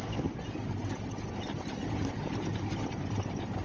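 Auto-rickshaw engine running steadily as the three-wheeler drives along, a continuous low drone heard from inside the open cab.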